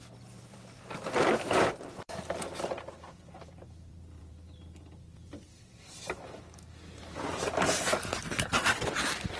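Hands-on work with parts and tools: a burst of rustling and scraping about one and a half seconds in, then a denser run of scraping and sharp metallic clicks near the end, over a faint steady low hum.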